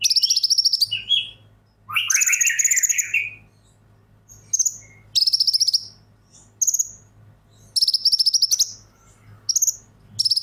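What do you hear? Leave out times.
Male Van Hasselt's sunbird (purple-throated sunbird) singing.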